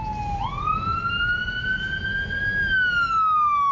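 Emergency vehicle siren wailing: the tone dips, swings up quickly about half a second in, climbs slowly, then falls again. It grows louder as the vehicle approaches, over a low traffic rumble.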